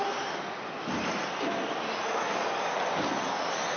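Electric 1/10-scale 2WD stock buggies with 17.5-turn brushless motors running laps on an indoor turf track: a steady hiss of motors and tyres in a large hall, with a faint high motor whine rising and falling about a second in.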